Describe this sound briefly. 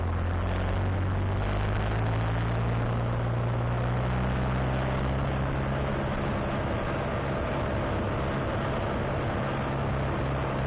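Fordson Super Major tractor's four-cylinder diesel engine running steadily as the tractor drives along.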